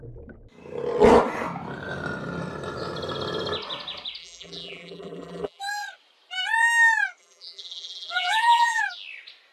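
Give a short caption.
Varied animal calls one after another: about six quick rising-and-falling chirps.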